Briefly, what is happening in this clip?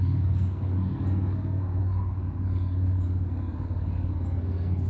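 Steady low engine hum of motor traffic.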